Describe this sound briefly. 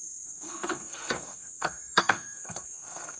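Green propane cylinder being screwed by hand onto a Coleman camp stove's regulator: irregular clicks and scraping rasps of metal threads and fittings, in several clusters. A steady high insect drone, like crickets, sounds underneath.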